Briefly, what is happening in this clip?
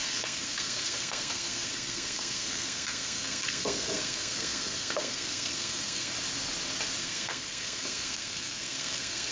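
Sausage patties and eggs sizzling steadily in frying pans.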